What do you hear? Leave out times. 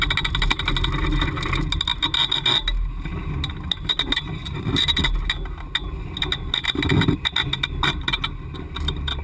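Ford Bronco engine running as the truck crawls up a rocky off-road trail, under a constant irregular clatter of knocks and rattles as it lurches over rocks and logs.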